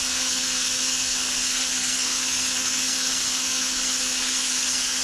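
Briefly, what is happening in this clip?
Ridgid cordless drill running at a constant, deliberately slow speed as its long twist bit bores through a rubber hockey puck held in a vise. A steady motor hum with a hiss over it, unchanging throughout.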